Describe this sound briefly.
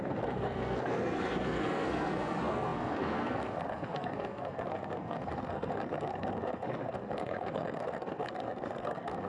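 Steady rush of wind on a bicycle-mounted camera's microphone while riding along a road.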